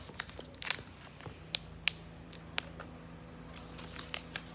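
Plastic snack wrapper of a tahini halva being handled and opened: scattered faint crinkles and clicks, busier near the end.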